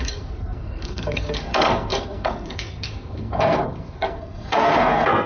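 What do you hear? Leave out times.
Steel chain clinking and clanking against a Ford 9N tractor's cylinder head as a homemade chain puller, hooked to old spark plugs in the plug holes, is slackened and handled.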